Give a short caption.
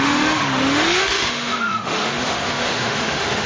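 Car engine revving hard and repeatedly bouncing off its rev limiter, pitch climbing and falling over and over, while the spinning rear tyres screech and skid through continuous drifting.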